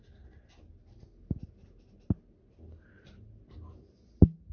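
Handling noise: light rustling and scraping with three sharp clicks or taps, the loudest near the end.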